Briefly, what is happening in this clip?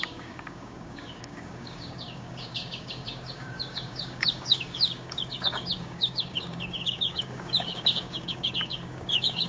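A brood of baby chicks peeping, many rapid, high, downward-sliding peeps overlapping without a break, over a low steady hum.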